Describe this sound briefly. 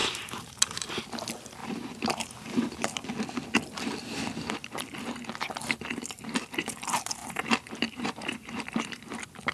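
Close-miked biting and chewing of a thick cream-filled pineapple macaron (ttungcaron), with a run of irregular crisp crunches from the shell and the crunchy bits in the filling.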